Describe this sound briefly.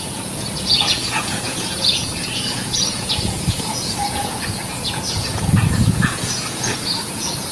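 Small birds chirping over and over against a steady high insect drone.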